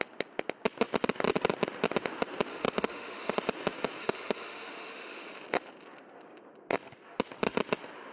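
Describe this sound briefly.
A 1.2-inch, 186-shot consumer fireworks battery firing.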